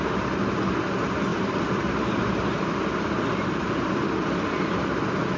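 Steady, even background rushing noise with no distinct events.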